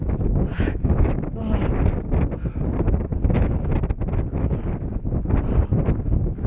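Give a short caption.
Strong wind buffeting an action camera's microphone: a loud, gusting rumble that rises and falls throughout.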